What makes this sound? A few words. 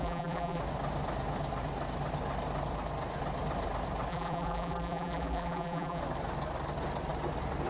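truck engine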